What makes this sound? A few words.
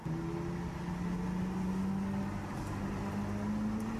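sports car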